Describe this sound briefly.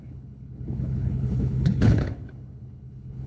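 Aerial fireworks shells bursting in quick, irregular succession: about fifteen sharp bangs, with stretches of rolling rumble and crackle between them.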